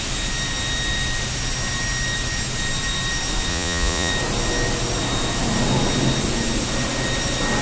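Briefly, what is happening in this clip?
Basic oxygen furnace (steelmaking converter) roaring steadily as flames pour from its mouth, a loud even rumble with a thin steady high whine over it.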